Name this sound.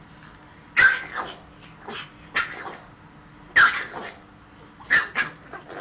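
dog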